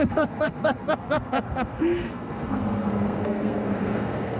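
A person laughing in a quick run of about eight short 'ha' pulses, over steady traffic noise on the bridge. A steady low hum sets in about halfway through.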